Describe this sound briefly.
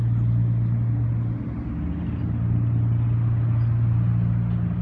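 A steady low mechanical hum, like an engine or machinery running.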